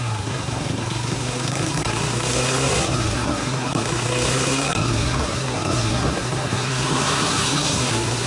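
Small motorcycle engines running at road speed in traffic: a steady low drone that rises and falls a little in pitch as the throttle changes.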